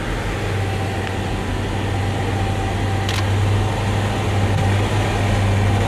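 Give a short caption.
2013 Range Rover's engine running at low speed as the vehicle crawls over rock ledges, its pitch rising and falling with the throttle.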